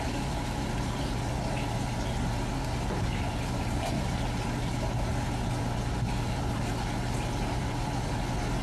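A steady low mechanical hum, with a few faint short taps on top of it: one about two and a half seconds in, one about three and a half seconds in and one about five and a half seconds in.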